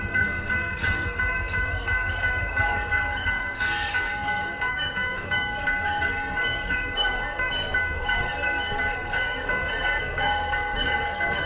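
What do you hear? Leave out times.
Diesel freight train passing: a low engine rumble with steady high ringing tones running throughout. There are a few sharp clanks.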